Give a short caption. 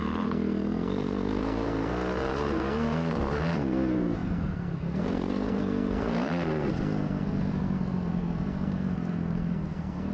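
Motocross dirt bike engine, heard from the rider's helmet, revving hard and shifting through the gears so its pitch climbs and drops back again and again, with wind rush and a few knocks from the track.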